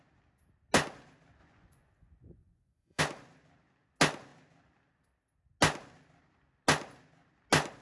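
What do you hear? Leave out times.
LMT MRP external-piston rifle with a 14.5-inch barrel, unsuppressed, firing 5.56 mm rounds in semi-auto.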